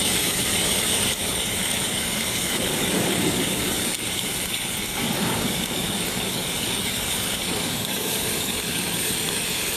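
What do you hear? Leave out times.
30 kW fiber laser cutting machine bevel-cutting 25 mm carbon steel plate.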